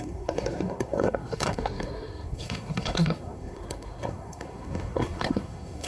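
A few sharp clicks and knocks at irregular intervals, the loudest about two, three and five and a half seconds in, over a faint low rumble.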